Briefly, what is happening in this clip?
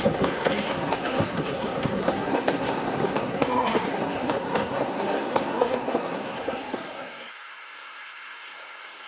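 Narrow-gauge steam locomotives working passenger trains: steam hissing and the carriages clattering along the track.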